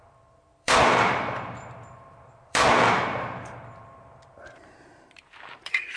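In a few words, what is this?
pistol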